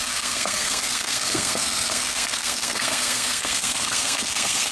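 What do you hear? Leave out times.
Flour-coated chicken wings frying in hot oil in a stainless steel pot.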